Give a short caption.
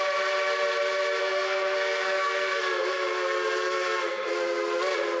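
Ashton six-inch three-chime steam whistle on a steam locomotive, blown long for a road crossing.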